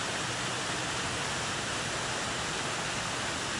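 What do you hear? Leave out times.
Small waterfall with two streams of water pouring over rocks, a steady even rushing of falling water.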